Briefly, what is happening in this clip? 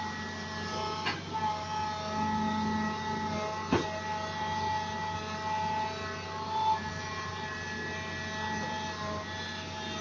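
Hitachi hydraulic excavator's diesel engine and hydraulics running steadily under load while it digs, with a steady drone and a high steady tone.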